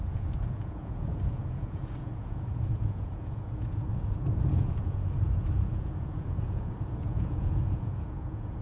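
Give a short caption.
Steady low rumble of a car driving, heard from inside the cabin: engine and tyre noise on the road, with no change in pace.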